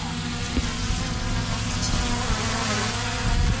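Small quadcopter drone hovering, its propellers giving a steady multi-toned buzzing whine, with a brief low rumble near the end.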